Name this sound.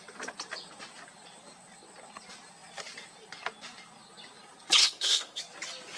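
monkey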